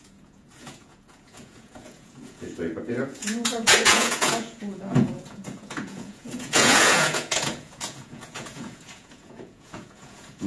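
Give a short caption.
Packing tape pulled off the roll in about four long, rasping rips as a plastic bag of Lego is wrapped, with the bag's plastic crinkling. Voices and laughter come between the rips.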